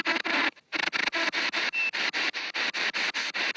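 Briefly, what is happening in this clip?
Spirit box sweeping through radio stations, played through a handheld Altec Lansing portable speaker.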